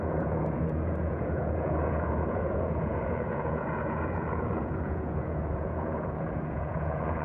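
Helicopter in flight: a steady drone of rotor and engine, growing a little louder near the end.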